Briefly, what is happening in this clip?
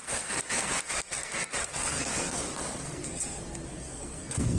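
Kendo bout in a large hall.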